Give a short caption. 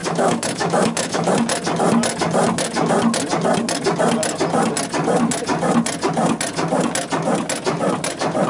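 MODAG stationary gas engine running steadily, its mechanism giving a fast, even clatter of clicks.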